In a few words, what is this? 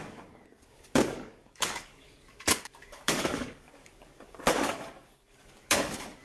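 toy boxes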